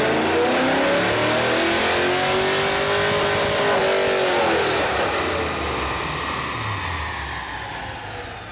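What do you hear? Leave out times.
Corvette LS1 V8 in a G2X roadster running on a chassis dyno: the exhaust note climbs in pitch in several steps.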